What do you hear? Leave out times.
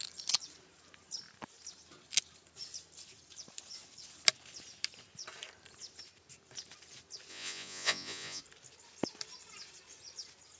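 Scattered light taps and clicks from hands handling a denim strip with a zipper and a metal button on a marble tabletop.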